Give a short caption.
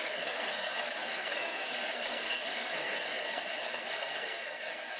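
Electric motor spinning an abrasive polishing wheel, with a brass airbrush part pressed against it for buffing: a steady grinding hiss.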